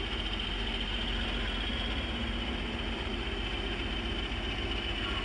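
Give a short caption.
Diesel shunting locomotive engine running steadily as the locomotive moves slowly with a train of tank wagons, a continuous mechanical drone with no sharp events.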